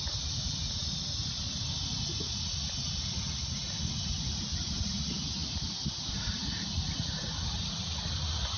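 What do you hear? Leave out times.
A steady, even insect chorus, a high hiss of chirring crickets or similar insects, over a low rumble.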